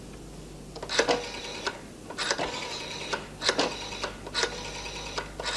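Rotary telephone dial being turned and spinning back, a short run of rapid clicks for each digit, about one digit a second.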